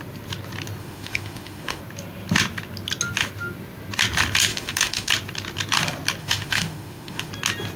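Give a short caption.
Stickerless 3x3 Rubik's cube being turned by hand: its plastic layers click and clack in quick flurries of turns, with short pauses between flurries.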